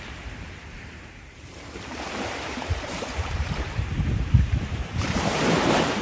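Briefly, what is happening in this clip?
Small waves washing onto a sandy beach.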